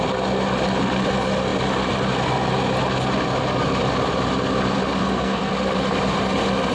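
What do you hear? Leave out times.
EH-101 Merlin helicopter in flight, its rotors and turbine engines giving a loud, steady drone with a low hum running through it.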